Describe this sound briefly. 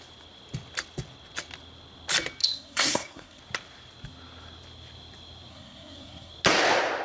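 Clicks and knocks of the X-Products Can Cannon golf ball launcher being loaded with a golf ball and readied.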